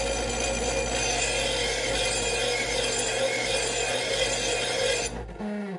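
Electric knife sharpener's motor running while a large steel kitchen knife is drawn through its grinding slot, a steady rasping grind over a motor hum. The grinding stops a little before five and a half seconds in, and the motor winds down with a falling hum and cuts off to silence.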